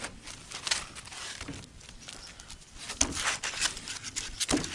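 Adhesive grip tape being unrolled and its paper backing peeled away, crackling and tearing in irregular scratchy bursts, with a couple of dull knocks on the wooden trailer ramp about three and four and a half seconds in.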